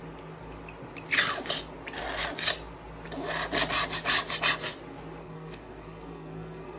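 A white plastic spoon scraping and stirring orange slime against the bottom and sides of a plastic tub, in two spells of quick scraping strokes between about a half and four and a half seconds in.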